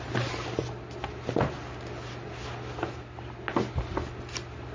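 Books being handled and moved on a table: a few soft knocks and rustles, the loudest a single thump about one and a half seconds in, over a steady low hum.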